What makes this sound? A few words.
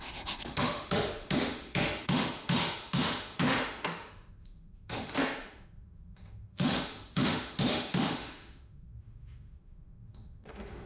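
file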